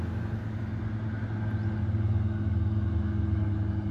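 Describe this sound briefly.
Heavy diesel truck engines running on the road: a strong steady engine drone.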